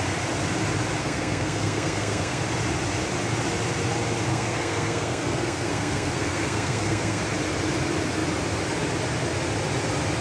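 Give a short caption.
Steady rushing of the Rain Vortex, Jewel Changi Airport's indoor waterfall, pouring from the dome into its basin.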